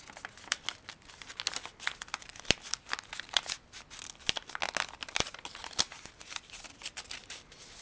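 Sheet of paper being folded and creased by hand: irregular crinkling and rustling with a few sharper crackles as the flaps are pressed in.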